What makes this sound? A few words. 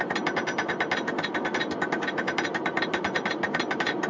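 hammer on anvil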